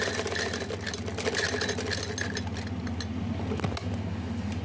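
Sewing machine running steadily as it stitches fabric: a low, even hum with a fast regular patter and a few sharper clicks.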